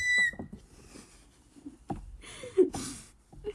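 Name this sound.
human voice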